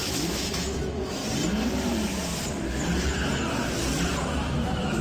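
A drifting car: its engine revving up and down again and again over the steady screech and hiss of its rear tyres spinning and sliding on asphalt.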